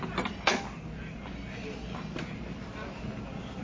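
Steady low hum of a store's background, with one sharp click a little under a second in and a few fainter handling clicks.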